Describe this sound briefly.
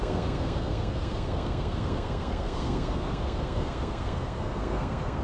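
Rough surf breaking and washing over rocks, a steady rushing with wind buffeting the microphone underneath.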